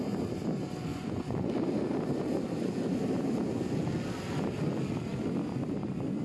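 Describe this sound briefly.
SJM430 radio-controlled model helicopter flying overhead.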